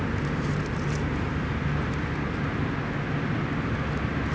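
Steady low background rumble with a constant hum, and a few faint small clicks of plastic servo-lead connectors being handled and plugged into the stabilizer.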